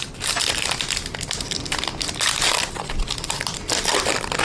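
Foil wrapper of a baseball card pack crinkling in the hands in irregular bursts as the pack is handled and opened.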